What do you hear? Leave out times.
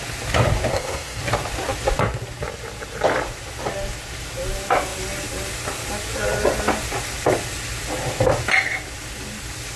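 Pieces of chicken breast sizzling in oil in a hot frying pan, with a steady hiss broken by sharp clicks and taps as the pieces are placed and moved in the pan.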